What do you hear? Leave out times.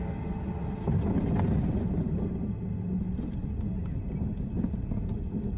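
Airliner cabin during the landing roll.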